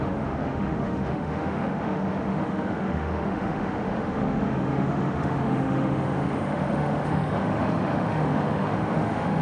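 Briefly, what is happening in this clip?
The Detroit Diesel Series 50 engine of a 2001 Gillig Phantom transit bus running.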